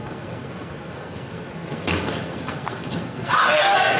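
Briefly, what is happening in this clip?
Table tennis ball clicking back and forth off the table and paddles in fast rallies, three long runs of clicks with short pauses between points. The hits ring a little in a large hall.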